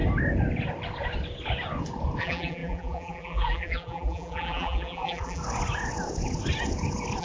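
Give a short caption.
Many birds chirping and calling over one another, with a faint steady hum underneath.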